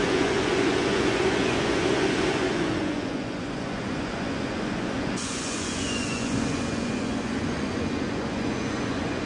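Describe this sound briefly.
R62A subway train standing at the platform.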